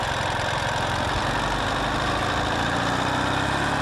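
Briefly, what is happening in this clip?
Sidecar motorcycle engine running steadily, its pitch rising and falling with the throttle.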